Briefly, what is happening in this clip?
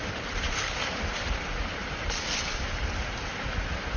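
Steady storm noise of wind and rain.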